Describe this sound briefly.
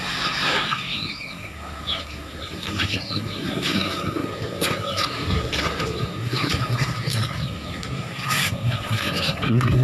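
Small birds chirping on and off, with scattered light clicks.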